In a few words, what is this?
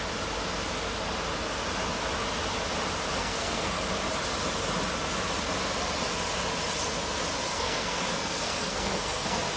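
steam locomotive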